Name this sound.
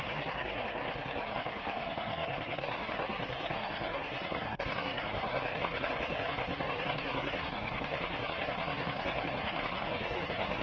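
engine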